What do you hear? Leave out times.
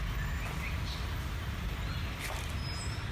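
Outdoor ambience of many small birds giving short, scattered chirps and whistles over a steady low rumble.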